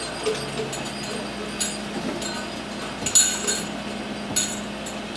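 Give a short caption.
Stainless steel feeding pan clinking and rattling in scattered, irregular knocks as five-week-old Curly-Coated Retriever puppies eat from it and push it about.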